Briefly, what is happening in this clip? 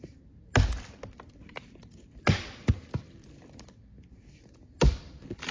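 Axe chopping into a rotten, dead tree snag.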